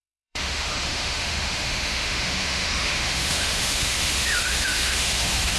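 Steady rushing and splashing of plaza fountain jets falling onto wet paving, starting about half a second in. Faint high-pitched voices come briefly over the water near the end.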